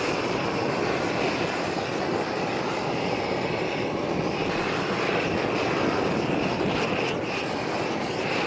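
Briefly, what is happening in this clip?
Hose-fed propane torch burning with a loud, steady rush of flame as it heats old tar and caulking on a metal roof seam.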